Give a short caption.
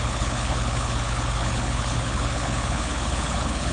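Belarus 510 tractor's four-cylinder diesel engine running steadily under load as it drives a PTO straw chopper, a loud, even drone with the chopper's steady rushing machine noise over it.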